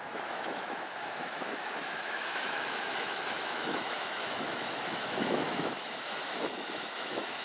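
Amtrak passenger cars rolling past on the electrified main line, a steady rumble of wheels on rail, with gusts of wind thumping on the microphone now and then.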